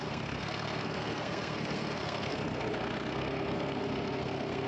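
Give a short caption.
Fordson Major tractor engine running steadily as the tractor drives through snow.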